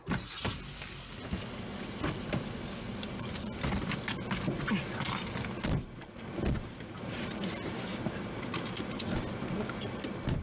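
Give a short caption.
Car interior noise with the engine running, a steady low rumble, overlaid by frequent sharp clicks, knocks and rattles from handling things in the cabin.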